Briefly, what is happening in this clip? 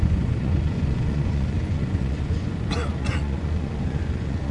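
Steady low rumble of distant harbour and shipping noise across open water.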